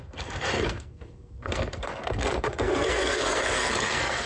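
Electric motor and wheels of a homemade 4-4-2 Atlantic model steam locomotive running on the track. It goes quiet for about half a second about a second in, then runs steadily again, now in reverse.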